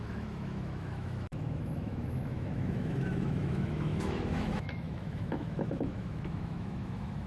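Street traffic rumbling steadily, with a few short knocks about five and a half seconds in.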